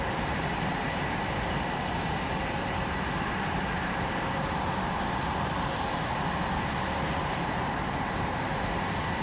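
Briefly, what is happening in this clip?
Aircraft engine running steadily: an even rush with a constant high whine that neither rises nor falls.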